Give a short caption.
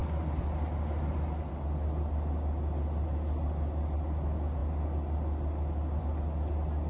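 Steady cabin noise of a Boeing 737-800 in cruise: a deep, even rumble of the engines and the airflow over the fuselage, shifting slightly in tone a few times.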